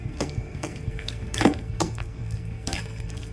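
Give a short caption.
A metal fork stirring a thick egg, cheese and meat mixture in a ceramic bowl, clinking and scraping against the bowl in irregular taps. A faint steady hum runs underneath.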